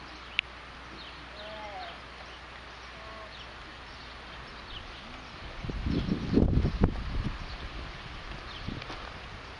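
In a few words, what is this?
birds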